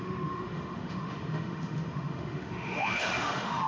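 Cordless jet-fan leaf blower briefly triggered about three seconds in: its motor whine rises sharply, then winds down in a falling whine as the fan coasts to a stop. A low steady hum lies underneath.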